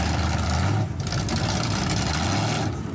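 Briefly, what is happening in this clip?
Engines of lifted mud trucks on oversized tires running.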